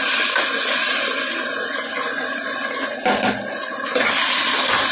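Spinach sizzling in a hot sauté pan as a slotted spatula scrapes it out, with a few sharp taps of the spatula against the pan.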